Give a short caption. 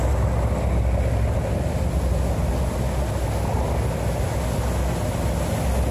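Inboard engines of wooden river cargo boats running steadily as they pass close by, over the loud rush of turbulent water churning through a sluice gate.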